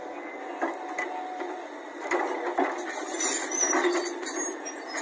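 Volvo crawler excavator running as it digs: steady engine and hydraulic noise, broken by several sharp knocks and clanks of the bucket working through soil and stones, with a few thin high squeaks in the second half.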